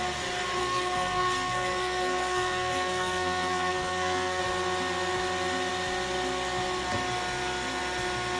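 Immersion blender switched on, its motor spinning up to a steady whine as it blends liquid soap in a stainless steel pot, then switched off near the end.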